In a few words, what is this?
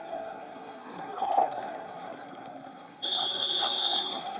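whistle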